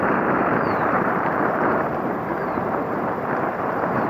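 Steady rush of wind over the camera microphone with tyre noise on pavement, as a Honda PA50II Hobbit moped coasts downhill with its engine off.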